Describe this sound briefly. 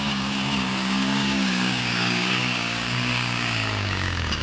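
Minsk X250's single-cylinder four-stroke engine held at high revs under load as the bike rides off up a sandy track.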